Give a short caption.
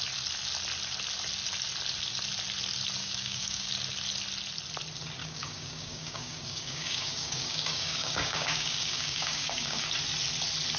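Pieces of singhi (stinging catfish) frying in hot mustard oil in a kadai, a steady sizzling; in the later part a steel spatula turns the fish, adding scrapes against the pan.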